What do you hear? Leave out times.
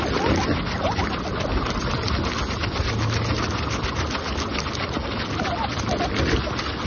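Several guinea pigs chewing and tearing fresh grass close up.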